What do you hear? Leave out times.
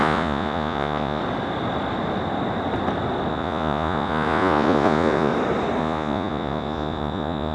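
Steady road-traffic noise.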